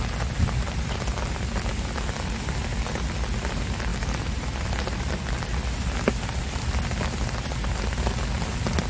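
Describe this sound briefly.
Steady rain falling on garden foliage and ground, with a low rumble underneath and a few louder single drops.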